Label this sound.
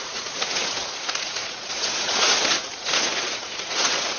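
footsteps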